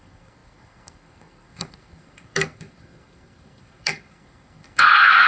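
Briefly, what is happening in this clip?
A few sharp handling clicks.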